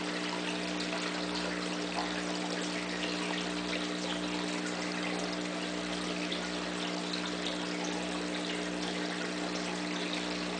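Aquarium filter running: a steady trickle of pouring water with a constant electric hum from its pump motor.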